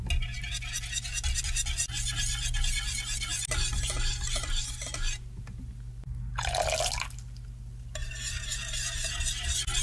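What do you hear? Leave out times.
Wire balloon whisk stirring a thick egg-yolk, melted white chocolate and butter mixture in a glass bowl, its wires scraping and ticking rapidly against the glass in two bouts.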